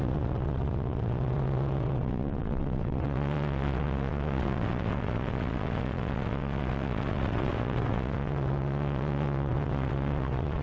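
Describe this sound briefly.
Off-road vehicle's engine revving up and down repeatedly under load as it drives over sand dunes, heard loud from inside the cabin.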